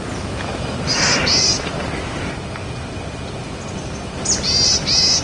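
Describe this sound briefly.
Boreal chickadees calling.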